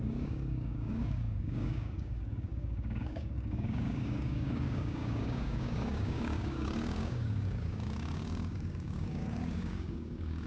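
ATV engine running on a dirt trail, its pitch rising and falling as the throttle is worked.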